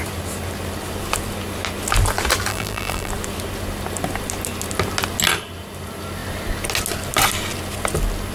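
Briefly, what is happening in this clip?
Scattered light taps, clicks and rustles of a cat pawing at a string toy on a desk cushion.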